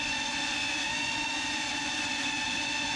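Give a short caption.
GEPRC CineLog 35 cinewhoop quadcopter's motors and ducted propellers whining at a steady hovering throttle.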